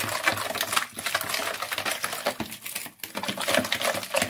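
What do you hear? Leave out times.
Hand whisk beating a runny egg, sugar and oil mixture in a mixing bowl: fast clicking and scraping strokes against the bowl and a wet slosh.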